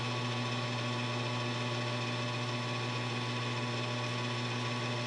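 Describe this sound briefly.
Metal lathe running with the chuck spinning.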